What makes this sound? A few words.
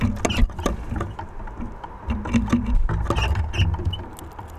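rumble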